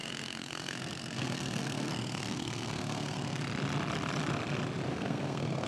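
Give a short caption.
Several small go-kart engines running, some idling and some driving around the track.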